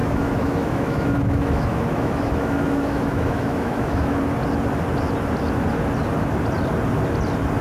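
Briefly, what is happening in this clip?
Boeing 777-200 jet airliner on final approach, its engines a steady rumble with a few held humming tones as it comes in toward the runway.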